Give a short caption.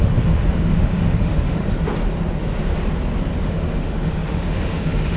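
BNSF freight train of autorack cars rolling past on an elevated track.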